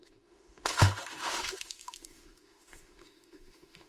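A bass released back into the lake: one sharp splash about a second in, followed by a brief slosh of water that fades away.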